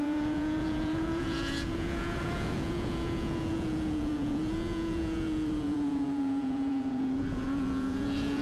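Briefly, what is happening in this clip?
Honda CBR600RR inline-four engine heard from the rider's seat while riding, its pitch climbing and dropping back several times with throttle and gear changes. Wind rushes over the microphone underneath.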